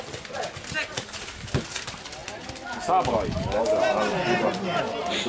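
Men's voices shouting "O! O! O!" and "Brawo!" in cheering encouragement at a football match, starting about two and a half seconds in. Before that it is quieter, with a couple of sharp knocks.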